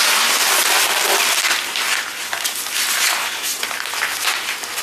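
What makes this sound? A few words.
sleeping pad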